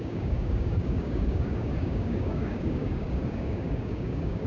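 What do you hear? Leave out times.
Steady wind and ocean surf noise.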